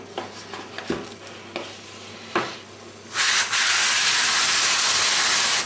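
Airbrush spraying paint: a short puff about halfway through, then a steady hiss for about two seconds that cuts off sharply. A few light clicks and taps come before it.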